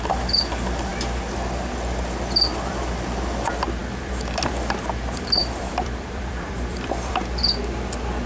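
Tree skinks (Egernia striolata) feeding from a plastic dish, making scattered small clicks and taps as they bite at isopods. The loudest click comes about three and a half seconds in. A short high chirp repeats about every two seconds, over a faint steady high whine.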